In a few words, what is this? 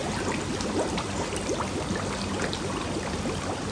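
water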